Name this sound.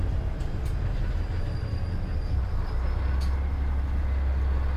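diesel railcar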